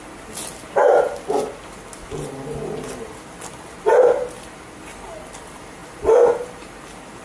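A dog barking three times, short single barks two to three seconds apart.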